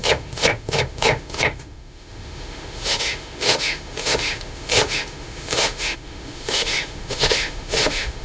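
Kitchen knife dicing onion on a wooden cutting board: sharp knocks of the blade on the board about three a second, a short pause about one and a half seconds in, then softer, slower cuts about twice a second.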